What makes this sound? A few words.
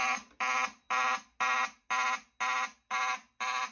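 fire alarm horn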